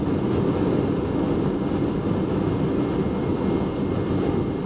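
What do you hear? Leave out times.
Steady rushing noise inside a Boeing 777-200LR cockpit while an engine is being started.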